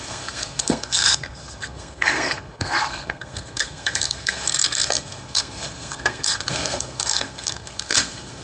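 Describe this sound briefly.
Plastic GoPro Hero 5 Black dive housing and camera being handled and fitted together: irregular clicks, scrapes and rubbing of hard plastic on plastic, with a few sharper snaps as parts of the case are pressed into place.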